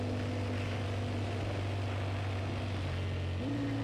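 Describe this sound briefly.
Ducati Panigale V4's V4 engine through an Akrapovic GP exhaust, heard from the saddle while riding.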